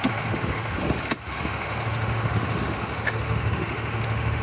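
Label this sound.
truck engine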